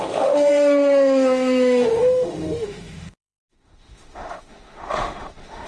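An animal's long call, pitched and falling slightly, lasting about three seconds. After a short silence come three short, breathy growls from a tiger.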